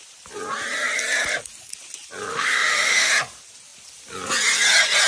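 Wild feral hog squealing while held by a catch dog: three long squeals of about a second each, with short pauses between.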